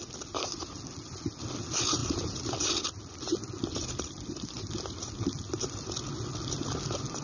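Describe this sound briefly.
Bicycle tyres rolling over packed snow and slush: a steady crunching hiss with frequent sharp clicks and knocks from bumps.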